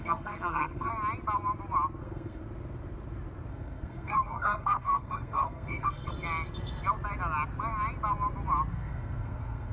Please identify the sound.
Speech > Solo speech
Giao Mẫu Đơn Bao Ngọt Bán Xổ.
Man sell strawberry say 'Giao mẫu đơn bao ngọt, bán xổ. Một ký 50 ngàn. Dâu tây Đà Lạt mới hái, bao ngon bao ngọt'. Record use iPhone 7 Plus 2025.01.03 17:12
business, male, man, sell, strawberry, voice